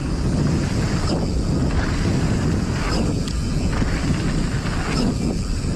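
Wind rushing over the microphone of a mountain bike ridden fast down a dirt jump trail, with a rumble from the bike rolling over the dirt. A few brief swells come about every two seconds.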